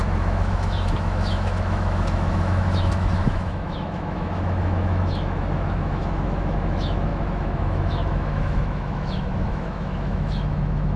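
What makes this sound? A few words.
barn cleaner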